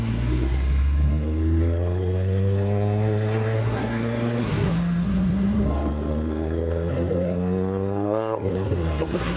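Small petrol car engines accelerating hard past the camera, one car after another. The pitch climbs in about three rising sweeps, the last one the steepest, and cuts off sharply about eight seconds in.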